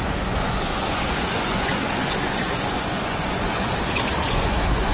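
Ocean surf washing and wind buffeting the microphone, a steady rush with a low rumble that swells near the end.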